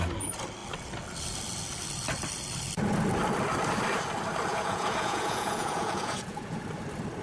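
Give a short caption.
Mortising machine's spinning bit boring into a hardwood chair-leg blank, louder in spells as the bit is fed into the wood and eased back.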